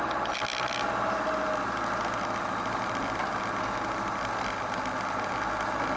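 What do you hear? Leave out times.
Motorhome engine running steadily on the road, heard from inside the cab.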